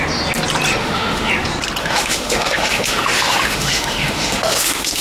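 Raw goose meat being washed by hand in a steel basin of water: small splashes and trickling as the meat is rubbed, then water streaming and dripping off it as it is lifted out. Near the end comes a single sharp, loud thud with a splash.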